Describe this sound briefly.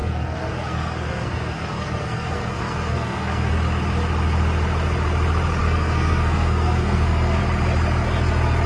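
Engines of pickup trucks rolling past at a crawl.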